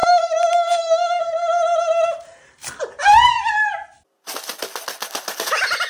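A man's loud scream of pain, held on one pitch for about two and a half seconds, from tape ripped off his hairy leg. Then a shorter cry that rises and falls, and near the end a fast fluttering rattle.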